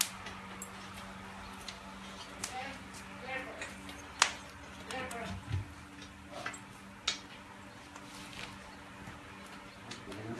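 A long steel pulling rod clicking and knocking against the bricks and ware inside a wood-fired anagama kiln as a tea bowl is fished out of the firing hole. There are a few sharp clicks, the loudest about four and a half seconds in, over a steady low hum.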